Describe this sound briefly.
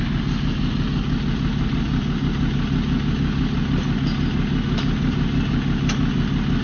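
Diesel engine of heavy construction machinery running under load.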